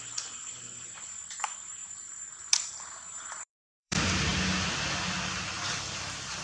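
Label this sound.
ambient noise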